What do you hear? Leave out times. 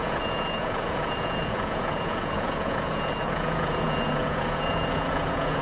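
Reach stacker's reversing alarm sounding repeated high beeps over the steady running of heavy diesel machinery.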